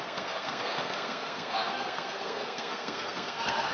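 Basketball arena ambience: a steady murmur of the crowd, with players' footsteps on the hardwood court.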